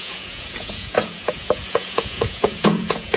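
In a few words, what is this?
tapping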